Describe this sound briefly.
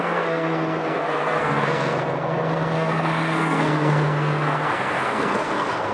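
A stream of cars, older Australian sedans and utes among them, driving past one after another at close range, each engine's note rising and fading as it goes by, along with tyre noise on the road.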